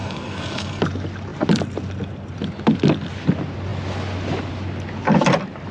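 Gear being handled inside a canoe hull: several sharp knocks and clatters a second or so apart, the loudest about five seconds in, over a steady low hum.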